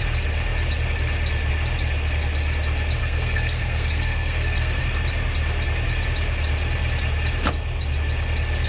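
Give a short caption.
Supercharged 6.2-litre V8 of a 2009 Cadillac CTS-V running steadily, with a high whine over a low drone, while the new intercooler coolant pump is being primed.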